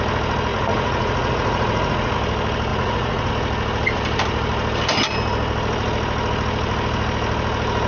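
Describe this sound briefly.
Engine of a Norwood portable bandsaw mill idling steadily, with scattered sharp knocks and clunks of wooden slabs being pulled off the log and handled.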